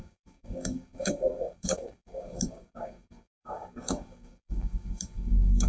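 Computer mouse clicking about seven times, sharp separate clicks a second or so apart, while an image is selected and resized in a web editor. A low rumble comes in near the end.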